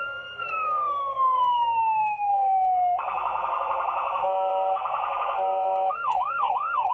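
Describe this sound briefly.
USA-style police siren sound module playing through a small RC siren speaker, cycling through its modes.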